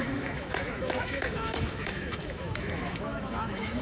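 Distant shouting voices at an outdoor football match, with five sharp hand claps at an even pace of about three a second from just under a second in.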